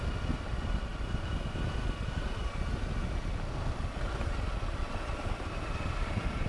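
Kawasaki Versys-X 300's parallel-twin engine running steadily while the motorcycle is ridden along a dirt track, under heavy wind rumble on the microphone.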